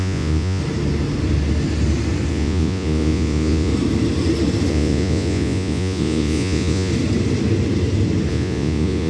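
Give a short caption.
Passenger train carriages rolling past a station platform: a steady low rumble of wheels and running gear.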